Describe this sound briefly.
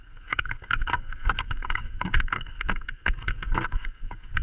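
Mountain bike riding fast over rough, rooty dirt singletrack, heard from an on-board camera: a constant, irregular clatter and rattle of the bike and camera mount over bumps, over a steady low rumble of wind and tyres.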